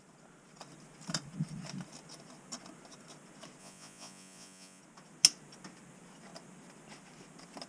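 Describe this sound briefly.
Light clicks and taps of hand tools working on the intake manifold bolts of a V6 engine.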